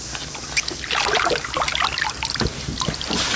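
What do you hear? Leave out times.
Water splashing and dripping as a golden dorado is grabbed with a lip-grip and lifted out of the river.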